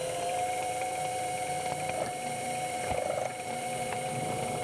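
Mini mill's spindle motor running steadily as a twist drill bores into an aluminium block, a steady two-tone whine over a hiss.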